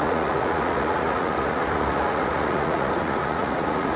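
Heavy freight train's diesel locomotives working hard up the bank out of sight, a steady distant rumble with a faint whine. Short high chirps repeat about twice a second over it.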